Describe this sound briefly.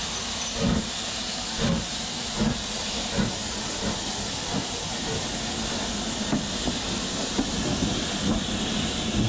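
Steam locomotives LMS 4F 44422 and 3F 47324 double-heading under steam, their chimney exhaust beating in a quick, even rhythm.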